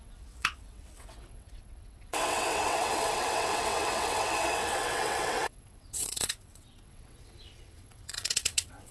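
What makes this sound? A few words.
heat gun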